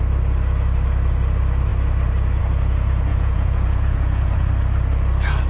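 Semi truck's diesel engine running steadily, heard from inside the cab as a constant low drone.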